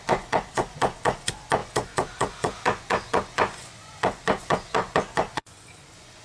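Cleaver chopping green herbs on a wooden chopping board: quick, even knocks about four a second. They pause briefly a little past the middle, resume, then cut off suddenly near the end.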